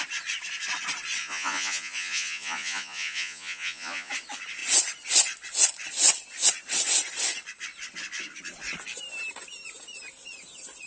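A flock of domestic ducks quacking, busiest and loudest in a quick run of quacks in the middle. Near the end a chick peeps in short, falling chirps.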